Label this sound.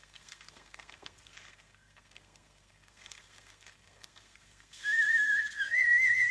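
bird call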